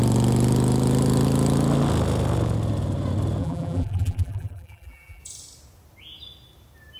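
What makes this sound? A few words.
motorcycle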